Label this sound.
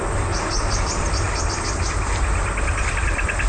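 insects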